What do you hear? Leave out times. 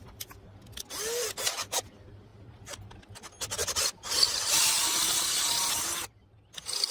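Power drill boring through the holes of an aluminium brake-disc adapter plate held in a bench vise.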